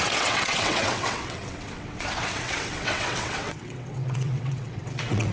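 Rustling and light clattering of things being handled, fading after about a second and a half, then quieter with a low steady hum for a moment near the end.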